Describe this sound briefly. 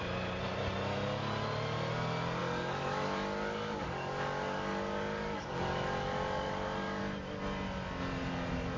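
Palmer Sport F2000 single-seater race car's engine, heard from on board: it runs hard at high revs.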